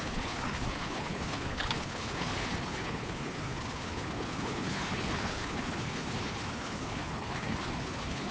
warns, skarl: reaklif - the city, the country & me: elder tree in the wind
stormy day (force 7) at the monument on the red cliffs, which reminds the battle of warns in 1345
wind blown elder tree
the city, the country & me: june 24, 2013
Warns, The Netherlands, 24 June